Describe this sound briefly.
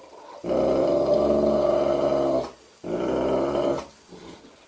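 A dog growling in three long drawn-out stretches.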